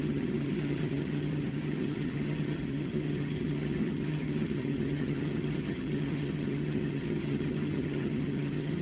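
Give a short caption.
Cabin noise inside a Boeing 787-8 taxiing on the ground: a steady low hum and rumble from the engines at taxi power and the airframe rolling along the taxiway.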